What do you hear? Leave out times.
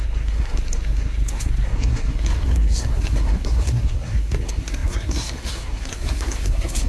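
A jeep's engine and drivetrain running with a loud, steady low rumble, heard from inside the cabin as it drives over a rough dirt track.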